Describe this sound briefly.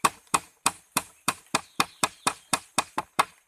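Claw hammer driving a nail into the rim of a large metal pot.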